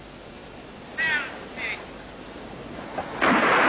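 Starting pistol shot about three and a half seconds in, at once followed by a crowd roaring as a sprint race starts. Before it, a hushed hiss of old film sound broken by two brief high calls about a second in.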